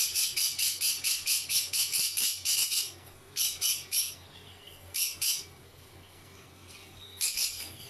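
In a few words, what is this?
conure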